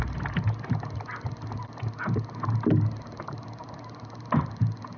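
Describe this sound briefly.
Water balloons dropped onto a camera sitting in water among other balloons.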